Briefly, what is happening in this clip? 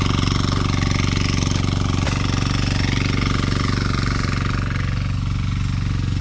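Mini rotavator's small engine running steadily while tilling the soil, a constant low hum.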